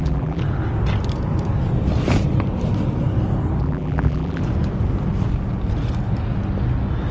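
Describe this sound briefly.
A vehicle engine running steadily at idle, a low even rumble, with scattered light clicks and knocks over it.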